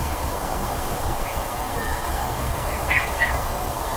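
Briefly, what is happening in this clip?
Ducks calling on a wetland.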